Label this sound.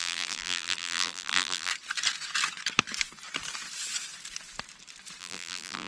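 aluminium foil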